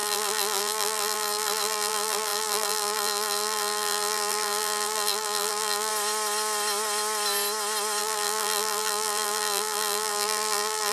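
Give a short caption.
Small gas engine of a Toro rental stump grinder running, a steady buzzing drone that holds one pitch throughout.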